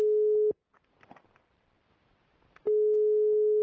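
Telephone ringback tone: a steady single tone rings for about a second, twice, with faint line hiss and a few clicks in between. It is the sound of a call ringing out unanswered.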